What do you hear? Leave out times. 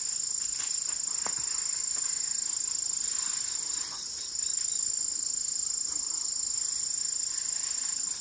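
Insects chirring in a steady, high-pitched chorus.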